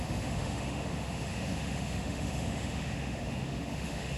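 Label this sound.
background rumble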